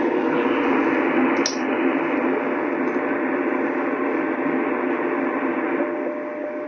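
Sony CRF-320 shortwave receiver's loudspeaker hissing with static, with no station coming through. There is a click about one and a half seconds in, and a faint steady whistle comes in near the end.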